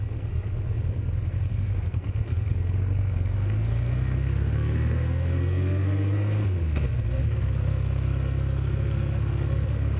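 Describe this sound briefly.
Honda CB750's air-cooled inline-four engine pulling the motorcycle along at low speed.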